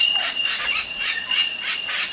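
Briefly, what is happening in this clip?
Dense outdoor chorus of bird calls and squawks with rapid clicking, over a steady high-pitched whine that runs without a break.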